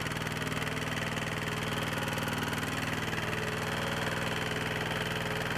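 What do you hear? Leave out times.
Single-cylinder diesel engine of a two-wheel walking tractor running hard under load, dragging a loaded trailer through mud.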